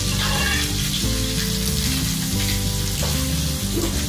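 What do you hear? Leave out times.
Bone-in pork chops searing in hot olive oil and butter in a cast-iron skillet, a steady crackling sizzle at the reverse-sear stage.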